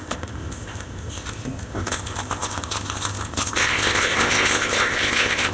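Small kitchen sounds of a shake being made in a plastic shaker cup: faint clicks as milk is poured in, then a patter of small clicks as cereal pieces are tipped in from a rustling bag. A louder rushing hiss comes in near the end as the cup is shaken.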